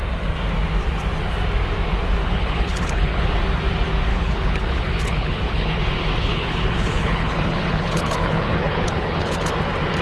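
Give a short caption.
Airbus A330neo's Rolls-Royce Trent 7000 turbofan engines at taxi power as the airliner taxis past.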